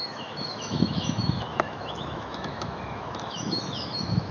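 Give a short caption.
Birds chirping in quick repeated phrases over a steady outdoor background noise, with a few short low thumps.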